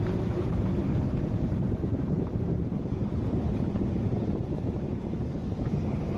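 Toyota Land Cruiser's 4.7-litre V8 driving along a rough road, its engine and tyre rumble mixed with wind buffeting a microphone mounted on the outside of the car. The noise breaks off abruptly at the very end.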